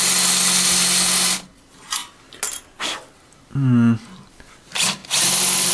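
Electric drill boring into a cast iron window frame: the motor runs steadily, stops after about a second and a half, and starts again about five seconds in, with a few clicks and a short sound falling in pitch in the pause. The bit is struggling to cut the hard cast iron where an old hinge was welded on.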